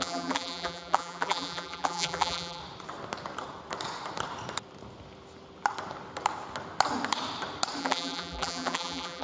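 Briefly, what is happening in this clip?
Table tennis balls struck by paddles and bouncing on the tables in fast practice rallies.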